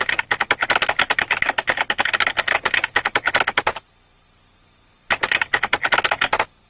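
Rapid typing on a computer keyboard, keys clicking in quick succession for about four seconds, then a pause of over a second, then a shorter burst of keystrokes.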